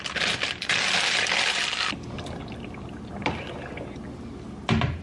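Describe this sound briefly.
Dry elbow macaroni poured from a plastic bag into a pot of boiling water.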